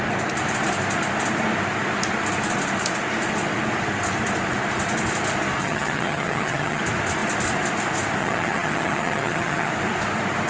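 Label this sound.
fan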